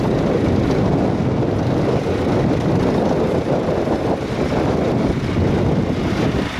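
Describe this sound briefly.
Ford 8730 tractor's diesel engine running steadily as the tractor drives across stubble with its plough.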